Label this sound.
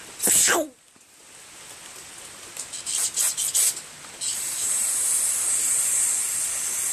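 spray can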